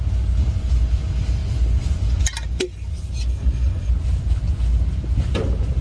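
Handling noise from a hand-held phone camera carried while moving: a steady low rumble, with a few sharp clicks and clinks about two seconds in and another knock near the end.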